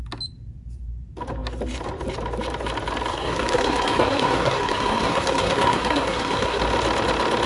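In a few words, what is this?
sewing machine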